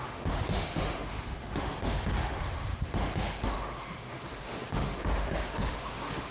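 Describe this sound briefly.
Hanging heavy punching bag struck in fast flurries of punches.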